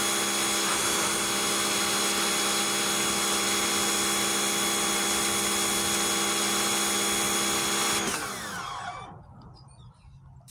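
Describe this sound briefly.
Pressure washer running steadily while spraying, with a constant motor hum and hiss.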